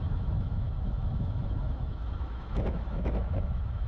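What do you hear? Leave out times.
Steady wind rumble on the microphone with the tyre and road noise of a road bike riding along, broken by a few short clicks.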